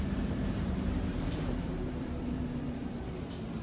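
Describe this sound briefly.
Scania OmniCity single-deck bus's diesel engine running with road noise as the bus drives along, heard from inside the passenger saloon.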